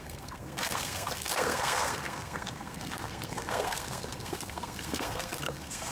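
Water splashing and sloshing in irregular swishes, with a few sharper splashes, over a steady low rumble.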